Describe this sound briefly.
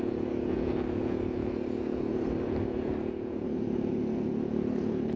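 Motorcycle engine running steadily at cruising speed, with wind and road noise underneath.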